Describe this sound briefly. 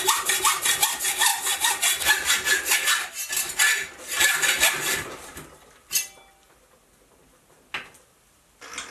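Hand hacksaw cutting through a metal round bar held in a bench vise.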